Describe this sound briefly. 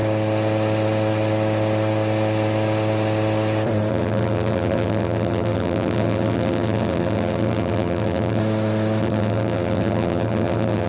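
Shadow microlight aircraft engine and propeller droning steadily at a constant cruise setting, one even low pitch throughout.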